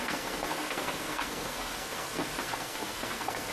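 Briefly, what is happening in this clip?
Steady rain falling on a 1951 Mercury's windshield, an even patter with scattered sharper drop strikes.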